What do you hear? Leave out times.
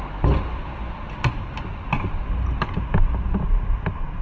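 Motorcycle on the move as heard from the bike.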